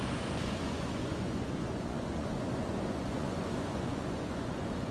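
Steady rush of ocean surf breaking on a beach, with wind buffeting the microphone.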